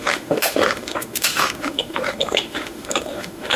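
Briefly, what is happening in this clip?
A person biting and chewing the crispy edge of a pizza crust, close-miked: irregular crisp crunches and wet mouth sounds.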